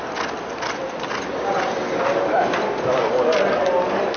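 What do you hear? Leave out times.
Hoofbeats of a racehorse galloping on a dirt track, an uneven run of dull thuds.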